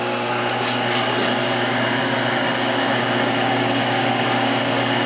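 Microwave oven running: a steady electrical hum.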